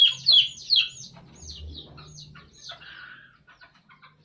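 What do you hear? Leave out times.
Caged bantam chickens calling.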